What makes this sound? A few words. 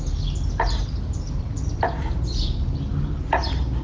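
knife chopping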